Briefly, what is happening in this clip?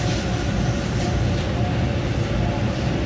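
TTC Line 2 subway train running along a station platform, heard from inside the car: a steady rumble of motor and wheel noise on the rails.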